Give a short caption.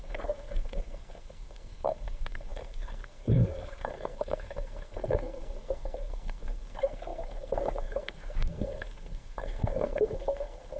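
Muffled underwater sound picked up by a camera in its housing during a night dive, with a steady dull murmur of water and scattered clicks and knocks, a few of them louder thuds.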